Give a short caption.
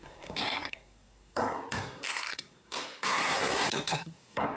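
Close-up kitchen handling sounds: metal moulds and utensils clinking and knocking on the worktop and plate, mixed with short stretches of scraping and rustling.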